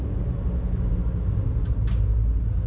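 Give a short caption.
Diesel engine of a Weidemann 1280 Hoftrac compact loader running steadily.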